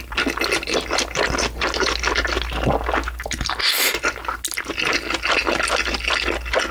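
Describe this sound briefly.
Close-miked mukbang eating sounds: wet, slippery chewing and slurping of saucy wide glass noodles and soy-braised chicken (jjimdak), with many small sticky clicks throughout.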